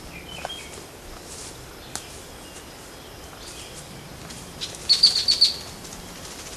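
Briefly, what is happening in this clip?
A wild bird calling: a few soft high chirps.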